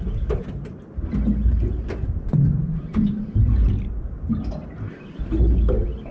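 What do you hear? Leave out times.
Water slapping against the hull of a small aluminium boat, with irregular light knocks and clicks and a low rumble that comes and goes.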